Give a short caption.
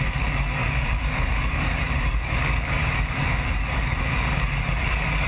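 A 1994 Camaro's rebuilt 3.4 L V6 running as the car drives, its note stepping up and down in pitch several times as the speed changes, over a steady rush of road and wind noise.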